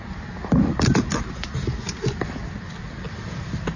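Metal latch on a leather-look sunglasses display case clicking as it is unfastened: a quick cluster of sharp clicks about a second in, then a few fainter clicks and knocks as the lid is opened.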